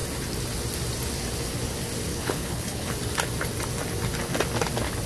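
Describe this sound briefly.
Ground beef sizzling on a hot Blackstone flat-top griddle: a steady hiss with scattered small pops and crackles.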